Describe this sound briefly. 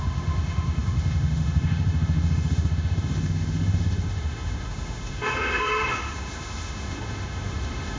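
Road traffic running close by.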